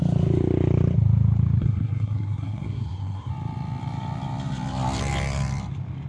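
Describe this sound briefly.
Trail motorcycle engines working hard up a steep hill climb, the revs rising and falling as the throttle is worked, with several swells as bikes come close.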